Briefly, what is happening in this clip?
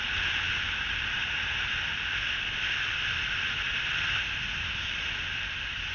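Wind rushing over a helmet camera's microphone during a descent under an open parachute canopy: a steady loud hiss with a low rumble, dropping away briefly a few times.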